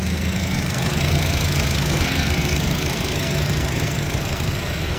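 Honda Brio engine idling steadily through an aftermarket exhaust: racing downpipe and front pipe with an HKS bolt-on muffler.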